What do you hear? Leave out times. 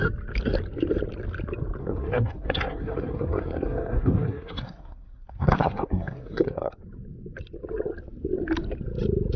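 Underwater noise picked up by a submerged camera: water rushing and scraping, with many sharp clicks throughout.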